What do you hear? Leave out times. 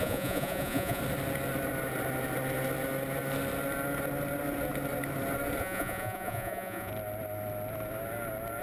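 Formula 1 tunnel boat's outboard racing engine running flat out, heard on board with wind noise.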